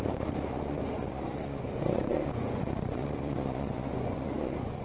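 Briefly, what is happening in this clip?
Off-road dirt bike engine ridden on a dirt trail, revving up and easing off again and again as the rider works the throttle through the trail sections.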